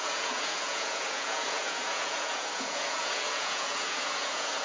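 Vacuum cleaner running with a steady hiss of suction while its brush attachment is drawn through a Bernese Mountain Dog's coat.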